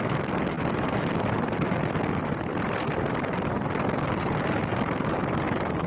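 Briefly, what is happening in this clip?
Steady rushing wind noise from strongly moving air buffeting the microphone.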